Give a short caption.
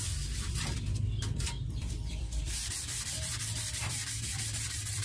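Hand wet-sanding: sandpaper rubbed back and forth over a wet, soapy flat sheet in steady strokes, with a few short pauses.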